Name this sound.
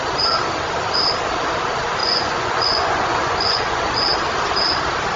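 cricket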